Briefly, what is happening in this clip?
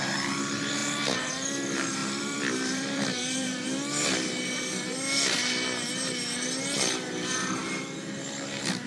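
Radio-controlled aerobatic model airplane's gas engine in flight.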